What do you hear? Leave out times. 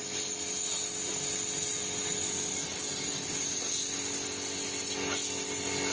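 A spray gun on a hose hissing steadily as it blasts mud off a white sneaker, over a steady machine hum.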